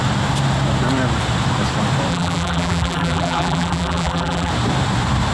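Steady low outdoor rumble, like wind on the microphone or distant road traffic, with faint voices now and then.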